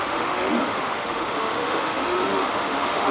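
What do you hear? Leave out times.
A steady, even hiss of background noise with a few faint voice-like glides in it. It starts and stops abruptly.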